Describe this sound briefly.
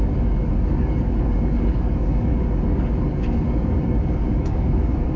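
Steady airliner cabin noise on approach: engine and air-rush noise heard from inside the cabin, a deep, even rumble with a few faint steady hums.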